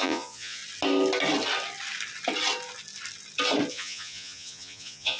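Metal spatulas scraping and clanking against a metal wok as fried flat rice noodles and bean sprouts are tossed. The strokes are irregular, the loudest about half a second in, with a short metallic ring.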